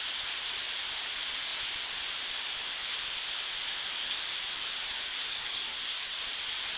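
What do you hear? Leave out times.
Hummingbirds giving short, high chip notes, scattered irregularly, over a faint steady high-pitched hiss.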